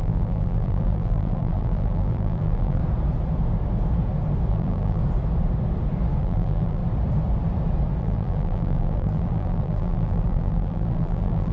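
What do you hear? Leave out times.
Scania P410 truck under way, heard from inside the cab: a steady engine drone with road noise, running evenly without a break.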